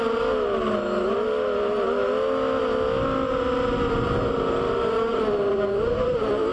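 FPV racing quadcopter's electric motors and propellers whining, the pitch dipping and climbing again and again as the throttle changes through the turns.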